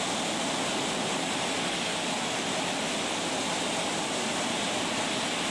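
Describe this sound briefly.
Steady, even rushing noise from a rotary liquid-filling machine running, with no separate clinks or knocks standing out.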